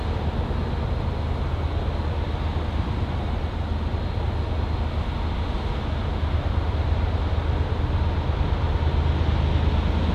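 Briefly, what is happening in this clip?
Diesel locomotive of an approaching train.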